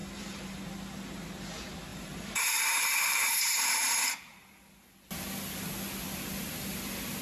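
Compressed air hissing from a shop air hose in one burst of about two seconds, starting and stopping abruptly about two and a half seconds in.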